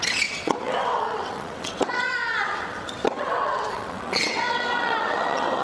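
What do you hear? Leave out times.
Tennis rally on a hard court.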